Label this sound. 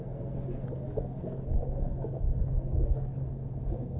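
wind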